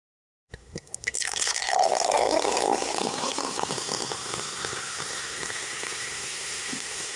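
Beer poured into a glass, starting with a few sharp clicks about half a second in and settling into a steady, fading fizz of carbonation.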